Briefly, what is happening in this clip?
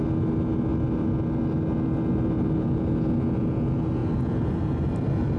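Airliner cabin noise in flight: the wing-mounted jet engine's steady drone with a constant hum, heard from a window seat beside the engine.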